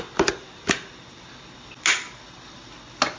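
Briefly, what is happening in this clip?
Sharp plastic clicks and knocks from the parts of a Deerma DX700 stick vacuum being handled, unlatched and pulled apart: the floor brush head and the dust box. The clicks come irregularly.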